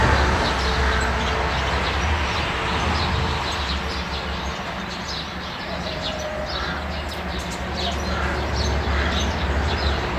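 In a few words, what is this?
bird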